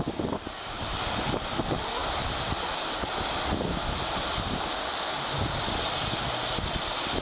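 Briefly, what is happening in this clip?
Several pyrotechnic spark fountains (gerbs) hissing steadily in one long, even rush.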